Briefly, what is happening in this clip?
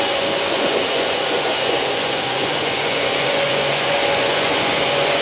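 Tokyu 8500 series electric train running, heard inside the passenger car: a steady rushing running noise with a few held whining tones over it.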